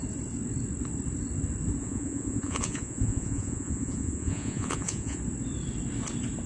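Scissors snipping through the firm base of a chicken of the woods mushroom: a few short, sharp clicks scattered over several seconds. Under them runs a steady high-pitched buzz of crickets.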